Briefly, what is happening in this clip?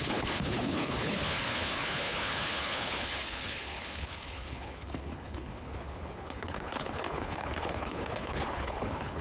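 Fireworks display.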